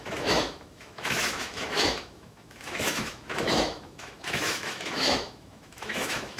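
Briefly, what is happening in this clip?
A karateka stepping in and back and punching at his own pace.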